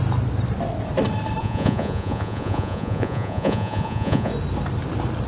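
Concrete-dispensing machine's motor running steadily, with a recurring mechanical squeal and knock about every two and a half seconds, as wet concrete pours from its discharge pipe onto a steel form.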